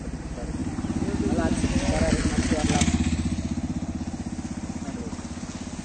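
A motor vehicle engine running close by, its low pulsing drone swelling about a second in, loudest around two to three seconds, then easing back to a steady run. Faint voices are heard under it.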